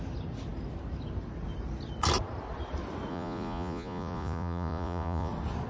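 Steady outdoor background noise while walking over grass, with one short, sharp knock about one and a half seconds in.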